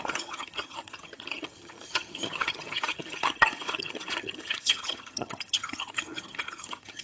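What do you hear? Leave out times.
Close-miked eating sounds: wet chewing and biting of sauce-drenched king crab seafood boil and pineapple, many short clicks and crunches in quick, uneven succession.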